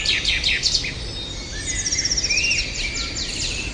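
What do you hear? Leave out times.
Several wild birds chirping and singing over steady outdoor background noise.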